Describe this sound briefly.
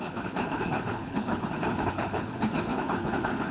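A CN double-stack container freight train rolling steadily past: the continuous noise of its steel wheels on the rails.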